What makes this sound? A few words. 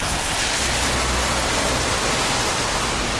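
wind and traffic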